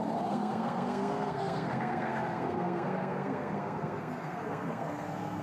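2010 Chevrolet Camaro SS's 6.2-litre V8 revving hard during a burnout, its pitch rising and falling, over the rush and squeal of spinning rear tyres.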